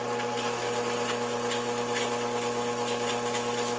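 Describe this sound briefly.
Drill press motor running with a steady hum while it drills small holes with a 1/16-inch bit through a paper pattern into wood.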